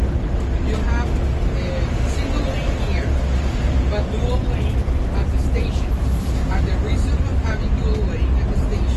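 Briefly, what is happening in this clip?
Cabin noise of a Transmilenio bus rapid transit bus under way: a steady low engine and road rumble, with indistinct voices over it and a single sharp knock late on.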